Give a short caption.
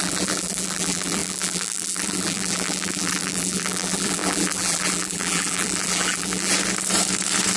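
Egg-and-flour crepe batter sizzling and crackling in hot oil in a frying pan, over a steady low hum.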